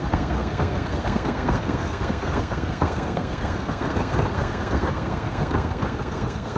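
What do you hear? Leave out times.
Passenger express train's coaches rolling over the rails as it pulls out and gathers speed, a steady rumble with clickety-clack from the wheels over the rail joints, heard from an open coach door.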